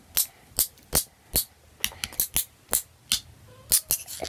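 A series of about a dozen sharp clicks: four evenly spaced at first, then quicker and irregular, some in close pairs.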